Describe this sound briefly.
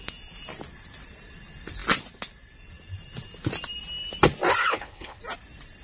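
Dodos chisel-bladed pole pruner being thrust into oil palm frond bases.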